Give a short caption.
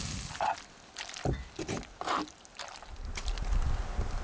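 Cooking in a cast-iron skillet: a light sizzle, with tongs clinking against the pan.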